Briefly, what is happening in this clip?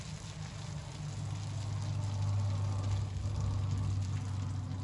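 Hash browns, butter and oil sizzling in ring molds on a Blackstone flat-top griddle, a steady crackling hiss.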